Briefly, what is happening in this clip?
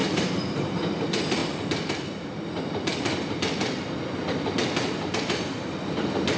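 D19E diesel-electric locomotive passing with its SE4 passenger train.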